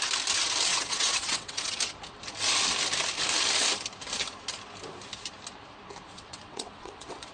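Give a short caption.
Wrapping tissue paper crinkling and rustling as a shoebox is unpacked by hand.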